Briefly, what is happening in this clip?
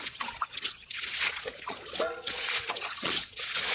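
Muddy ditch water splashing and sloshing in repeated bursts, as it is bailed out with a rope-swung bucket to drain the ditch for fishing.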